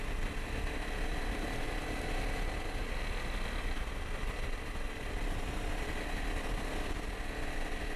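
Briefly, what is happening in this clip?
Honda CRF300L Rally's single-cylinder engine running steadily on the move, under a constant low rush of wind over the microphone.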